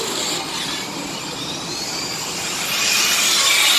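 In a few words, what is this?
RC car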